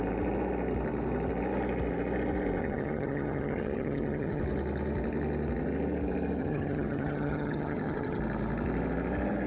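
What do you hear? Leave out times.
Holmes Hobbies Trailmaster 550 brushed electric motor and drivetrain of a 1/8-scale RC crawler whining as it crawls over rocks and grass, the pitch rising and falling again and again with throttle and load.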